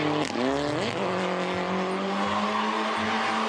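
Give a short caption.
Suzuki Swift rally car's engine revving hard.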